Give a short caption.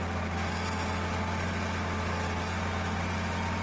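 Farm tractor engine running at a steady, even speed under load while pulling a plough, heard close from the driver's seat beside the exhaust stack.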